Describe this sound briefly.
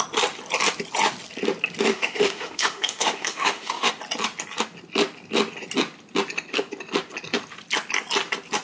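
Close-miked eating of thick-sauced instant noodles: rapid wet chewing and smacking clicks throughout.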